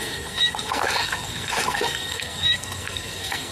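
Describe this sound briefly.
Hands sloshing and splashing in shallow muddy water while groping in the mud, in irregular short splashes.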